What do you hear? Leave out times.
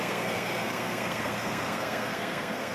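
Maxxi Bimo crawler combine harvester on the move, its diesel engine running steadily at a constant pitch along with the noise of the machine and its tracks. It grows gradually fainter as the machine pulls away.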